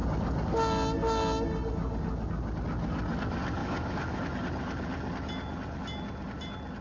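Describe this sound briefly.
Diesel locomotive rumbling, fading steadily away.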